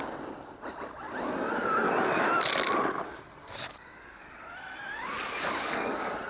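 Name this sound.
RC car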